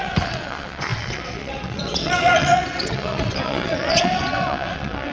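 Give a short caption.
A basketball game on a hardwood gym floor: a ball bounces amid many players' and spectators' voices that echo in a large hall.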